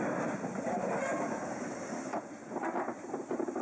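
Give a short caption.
GWR 4200-class 2-8-0 tank locomotive 4247 rolling slowly past bunker-first.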